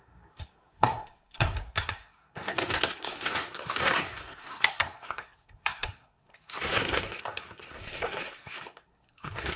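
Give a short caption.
A plastic bag of frozen black forest fruits crinkling in irregular bursts as it is handled, with sharp clicks of frozen berries dropping into a plastic tub.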